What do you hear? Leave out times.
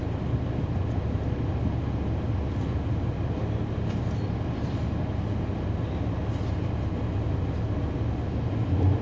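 A 2011 NABI 40-foot transit bus's Cummins ISL9 diesel engine, heard from the rear of the passenger cabin. It runs steadily.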